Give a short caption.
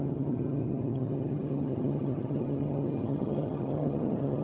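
Steady cabin noise of a CRJ-900 regional jet climbing, heard from inside the cabin: the two rear-mounted GE CF34 turbofans and the airflow give a constant hum and rush.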